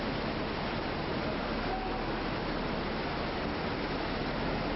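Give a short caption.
Steady rushing noise of churning tsunami floodwater.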